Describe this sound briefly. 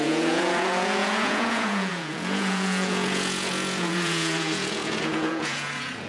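Single-seater formula race car engines revving high and dropping again over and over, accelerating and braking hard between slalom gates.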